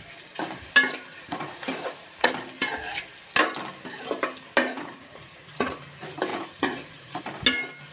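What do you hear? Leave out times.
Steel spoon scraping and clinking against a metal pot while stirring garlic, onion and green chillies frying in hot oil, over a steady sizzle.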